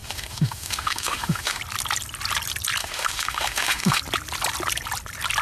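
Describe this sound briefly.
Liquid mud squelching and splashing as a hand and a basket scoop through it, with many small wet splats and a few low gloops.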